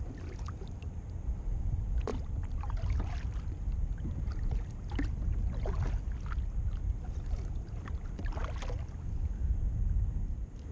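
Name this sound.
kayak paddle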